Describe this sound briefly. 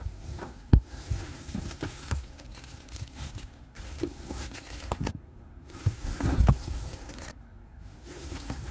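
Empty plastic ink bottles being handled and shifted in a cardboard box, with irregular hollow knocks and clicks and some rustling of plastic bags.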